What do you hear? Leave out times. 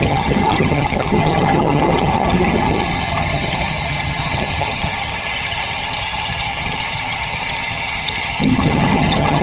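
Underwater scuba breathing during a dive.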